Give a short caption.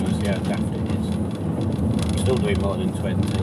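Car running, heard from inside the cabin on a wet road.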